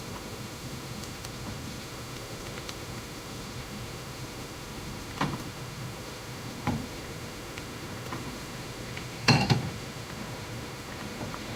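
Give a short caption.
Pork spare ribs frying in a pan with a steady sizzle.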